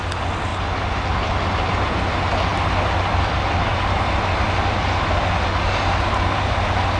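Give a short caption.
Moka Railway diesel train arriving at the station over a steady low rumble.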